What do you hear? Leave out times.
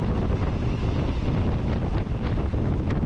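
Wind buffeting the microphone from a moving passenger train, over the steady rumble of the train running.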